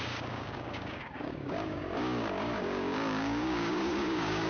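Motocross bike engine revving, its pitch rising and falling quickly as the throttle is worked. It dips briefly about a second in, then comes back louder.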